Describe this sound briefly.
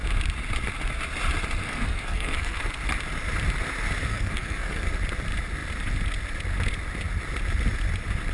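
Sled sliding fast down a packed-snow trail: a steady hiss of the sled running over the snow, with low wind rumble on the microphone.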